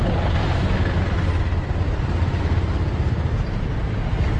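Steady low rumble and rushing noise of a vehicle on the move.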